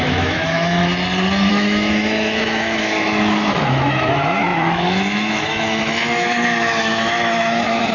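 Drift car's engine held at high revs while its rear tyres skid through a bend. The revs drop and climb back about three and a half seconds in.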